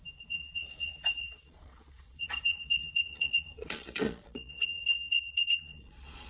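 Apple AirTag playing its alert sound: short high beeps in three quick runs, the sound an unknown AirTag makes to reveal itself. Two sharp knocks come near the middle.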